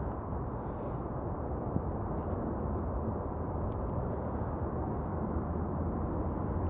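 Steady rushing wind and rolling noise on the microphone of a moving bicycle ride, even throughout, with one faint click about one and a half seconds in.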